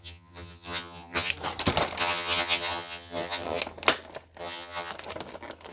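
Stiff plastic clamshell packaging crinkling and crackling as it is pried and pulled open, an irregular run of sharp snaps and crackles that is busiest in the middle.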